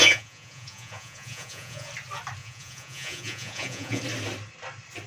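Tap water running and splashing into a stainless-steel sink, heavier towards the end and stopping about four and a half seconds in, after a sharp knock at the very start.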